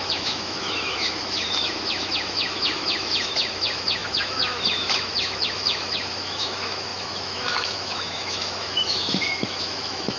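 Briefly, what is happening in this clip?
Insects chirping.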